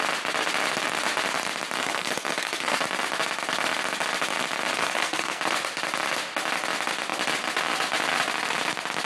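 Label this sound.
firework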